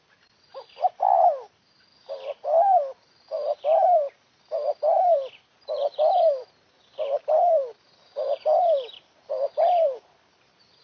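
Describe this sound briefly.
Spotted dove cooing.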